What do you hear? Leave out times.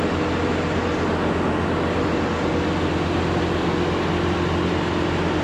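Chainsaw, likely a Stihl, blipped on the throttle a few times.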